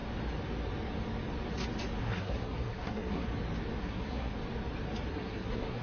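Steady flight-deck noise in a Boeing 737 in flight: a continuous rumble of airflow and engines, with a few faint clicks about one and a half and four and a half seconds in.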